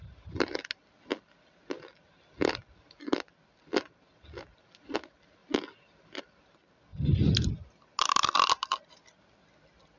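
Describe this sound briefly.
Close-miked crunching of a clay roll being bitten and chewed.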